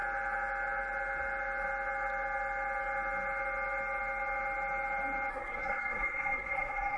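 Audio from a Yaesu HF transceiver tuned near 14.070 MHz on the 20 m band: several steady tones at different pitches sit over band hiss, one of them pulsing slightly. These are digital-mode signals such as PSK31, heard as strange noises.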